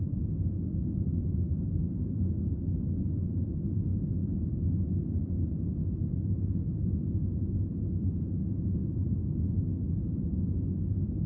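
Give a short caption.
Jet airliner's engines at takeoff thrust heard from inside the cabin: a steady, deep rumble as the plane finishes its takeoff roll and climbs out.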